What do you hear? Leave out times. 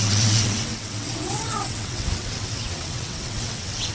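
Domestic cats meowing.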